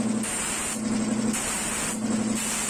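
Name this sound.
air compressor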